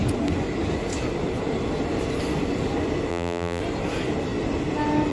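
An Indian Railways express train's passenger coaches roll past along the platform as it pulls into the station. The wheels make a steady rumble on the rails, with a few sharp clicks.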